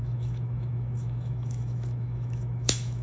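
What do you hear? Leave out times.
Slime being squeezed and kneaded by hand: scattered wet squishes and small clicks and pops.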